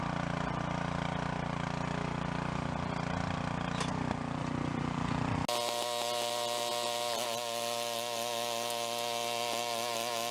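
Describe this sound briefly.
A small engine running steadily.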